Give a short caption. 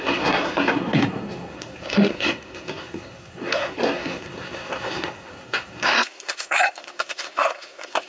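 Gear being handled and set down on a wooden shooting bench: scattered knocks, clunks and rustling.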